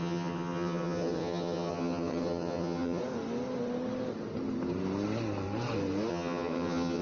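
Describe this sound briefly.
Several wingless sprint cars racing on a dirt oval, their engine notes overlapping and rising and falling in pitch as the drivers lift and get back on the throttle through the turns.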